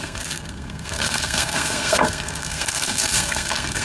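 Paper pages of a handmade junk journal being handled and turned, rustling and crinkling, with one sharp crackle about halfway through as a page flips over.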